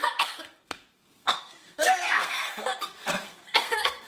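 Excited voices exclaiming and laughing without clear words, with short cough-like bursts. There is a brief lull about a second in.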